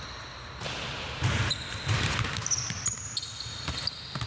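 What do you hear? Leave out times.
Basketball bouncing on a hardwood gym floor in a large gym hall, in irregular thuds, mixed with short high squeaks of sneakers on the court.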